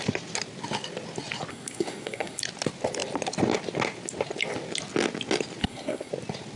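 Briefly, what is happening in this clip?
Close-up eating sounds: crumbly shortbread coated in chocolate spread being bitten, crunched and chewed, with many small crackles and clicks.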